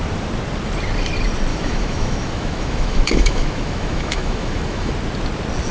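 Steady low wind rumble with a few faint high chirps, and a sharp click about three seconds in, with two smaller ticks soon after, as the spinning rod and reel are swung up and handled.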